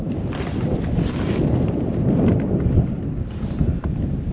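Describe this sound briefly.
Wind on the microphone: a low, uneven rumble.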